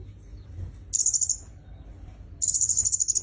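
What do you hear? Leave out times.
Kemade kepala merah, a red-headed flowerpecker, calling.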